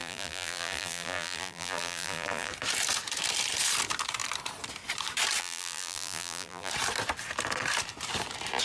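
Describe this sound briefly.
Paper pages and inserts of a handmade junk journal rustling and flapping as they are leafed through and handled.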